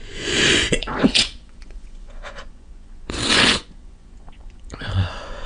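A person stifling a sneeze: a noisy breath drawn in, then a sharp, pinched-off burst about a second in. A half-second noisy breath follows about three seconds in, and another breathy, catching sound near the end.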